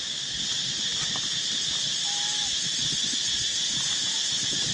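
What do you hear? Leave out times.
Steady, high-pitched drone of an insect chorus.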